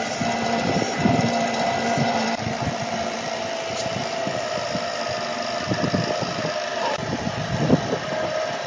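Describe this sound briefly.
Wood lathe running with a steady motor hum while a turning chisel scrapes grooves into the spinning wood.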